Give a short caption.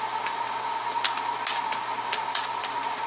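Typing on a 2017 MacBook Air's laptop keyboard.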